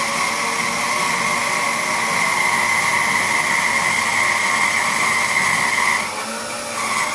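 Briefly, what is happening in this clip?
Record Power BS400 bandsaw.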